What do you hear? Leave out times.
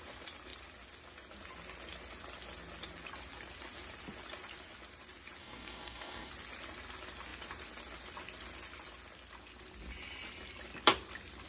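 Breaded catfish fillets deep-frying in hot oil in a skillet: a steady bubbling crackle.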